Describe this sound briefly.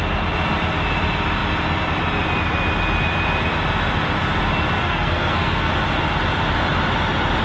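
Pulling tractor's engine running hard and steady at high revs, slowly growing louder.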